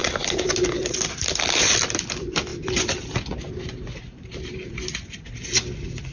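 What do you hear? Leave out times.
Clear plastic packaging sleeve of an embossing folder crinkling and tearing as it is handled and opened.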